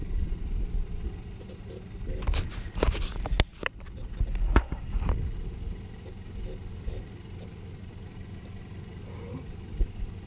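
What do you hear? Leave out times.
Boat motor idling with a steady low rumble.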